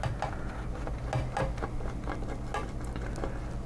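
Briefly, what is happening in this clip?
Scattered metallic clicks and clinks of a screwdriver and screws against an AT power supply's steel case as its screws are backed out to free the circuit board, over a steady low hum.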